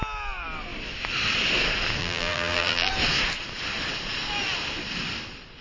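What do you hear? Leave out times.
Wind rushing over a body-worn camera's microphone during a bungee jump's free fall and rebounds.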